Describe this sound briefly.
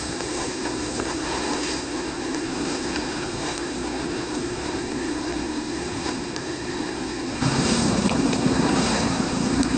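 An engine idling steadily.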